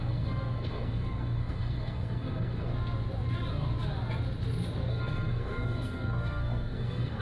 Beigan Township, Taiwan - In the convenience-store
In the convenience-store
馬祖列島 (Lienchiang), 福建省 (Fujian), Mainland - Taiwan Border